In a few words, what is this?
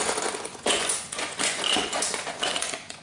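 toy car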